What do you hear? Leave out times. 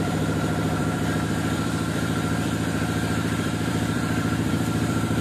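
Log band sawmill running steadily, a loud, even machine hum that holds the same pitch throughout without rising or falling.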